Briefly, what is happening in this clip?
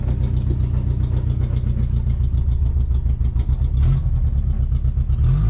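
Datsun 120Y (B210) four-cylinder engine running steadily, freshly fitted with a new fan belt and refilled with coolant, and running well.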